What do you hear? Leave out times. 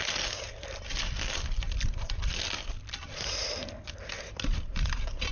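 Crisp fried papad being crushed and crumbled by hand onto a steel plate of rice, giving repeated sharp crackling and crunching.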